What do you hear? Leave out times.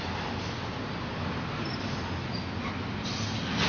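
Double-stack intermodal freight cars rolling past on jointed track, a steady rumble and rattle of steel wheels on rail.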